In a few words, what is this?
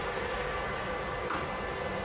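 electrical connector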